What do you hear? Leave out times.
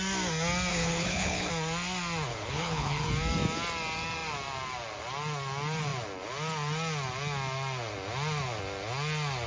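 Two-stroke chainsaw cutting pecan wood at high revs. Its engine pitch sags and recovers again and again as the chain works through the cut.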